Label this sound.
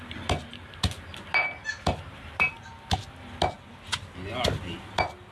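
mortar and pestle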